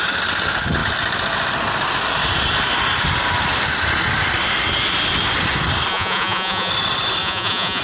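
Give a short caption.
Street traffic: motor vehicle engines running, with a motorcycle and an auto-rickshaw passing by. A few soft low swells come through. It ends in a sudden sharp click.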